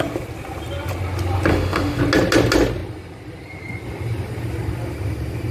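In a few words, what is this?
stirring pot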